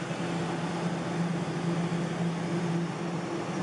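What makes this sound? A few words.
machine hum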